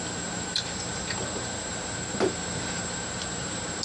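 A few small mouth clicks and a short lip smack about two and a half seconds in, from sucking on sour gum, over a steady background hiss.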